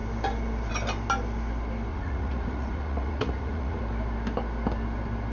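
A utensil clinking against a glass mason jar and a plastic canning funnel as watermelon rind preserves are packed into the jar. A few scattered sharp clinks, the loudest a little over a second in.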